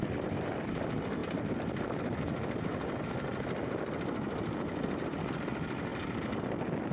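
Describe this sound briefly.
John Deere 50D mini excavator's Yanmar 2.19-litre four-cylinder diesel running steadily and loudly while the machine travels on its rubber tracks.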